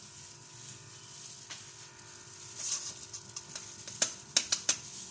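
Brown sugar tipped from a small dish into a stainless-steel mixing bowl of beaten eggs, with a run of light clicks and taps from about two and a half to four and a half seconds in and a louder clatter of the dish near the end.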